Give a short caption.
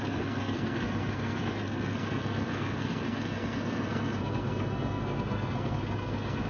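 Massey Ferguson 520 Super II combine harvester's diesel engine running at a steady speed, its pitch shifting abruptly a few times.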